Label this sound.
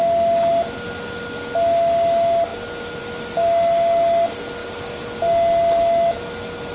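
level crossing alarm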